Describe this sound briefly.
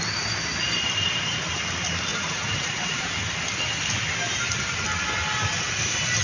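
Monsoon rain falling steadily, an even, unbroken hiss.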